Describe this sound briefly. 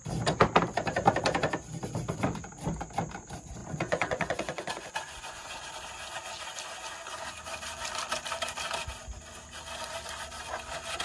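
A hand brush scrubbing the rusty metal grate, burner and plates of an old Coleman propane camp stove.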